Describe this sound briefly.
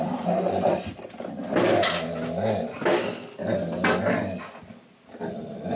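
Two dogs, one a pit bull, growling in bouts while they play tug-of-war with a toy, with a few short, sharper, louder outbursts. It is play growling, not a fight.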